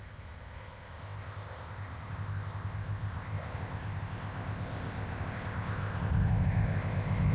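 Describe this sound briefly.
2017 Honda Civic's 2.0-litre four-cylinder exhaust.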